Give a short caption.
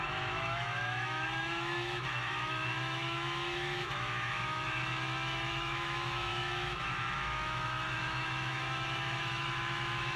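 Lamborghini Super Trofeo race car's V10 engine heard from inside the cockpit at racing speed, its note repeatedly climbing in pitch and dropping back as the car accelerates through the gears and slows for corners.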